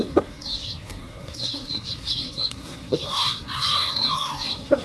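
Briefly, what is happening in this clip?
Chickens clucking, with short high calls scattered through and a few soft taps among them.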